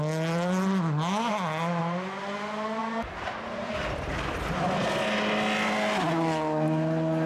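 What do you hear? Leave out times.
Rally cars at full effort on a gravel stage, one after another, engines revving hard with repeated rises and falls in pitch as they shift gear and lift through the bends.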